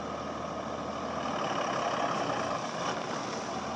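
Single-axle Freightliner dump truck's Cummins 5.9-litre diesel running as the loaded truck pulls away slowly, getting louder about one and a half seconds in as it takes load and puffs dark exhaust. A short knock about three seconds in.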